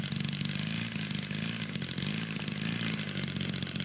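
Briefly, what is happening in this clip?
DLA 112cc twin-cylinder two-stroke gasoline engine of a large RC aerobatic plane idling on the ground, its pitch wavering slightly.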